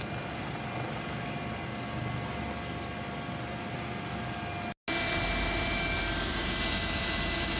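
MH-65 Dolphin helicopter running, heard from inside its cabin: a loud, steady engine and rotor noise with a steady whine over it. It cuts out for an instant about five seconds in and comes back louder.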